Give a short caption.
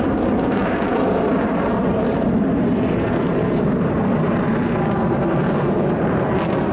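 Jet engines of four Blue Angels F/A-18 Hornets flying in diamond formation: a loud, steady jet roar that slowly drops in pitch.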